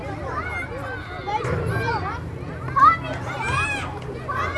Kids playing after school.
19°C
16 km/hr 230
England, United Kingdom, 30 March 2021, 15:41